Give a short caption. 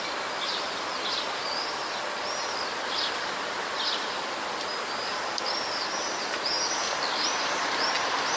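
Swallows calling.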